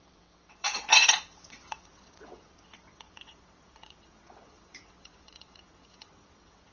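Ice in a drinking glass: a loud clattering rattle of ice against the glass about a second in, then scattered light clinks and ticks of ice on glass as the glass is handled.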